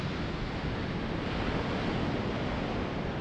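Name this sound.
ocean waves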